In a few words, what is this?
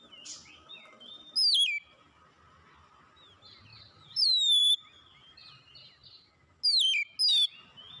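magpie-robin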